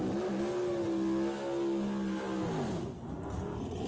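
Drag race car engine revving up sharply, holding high revs for about two and a half seconds, then its pitch drops away and the sound fades.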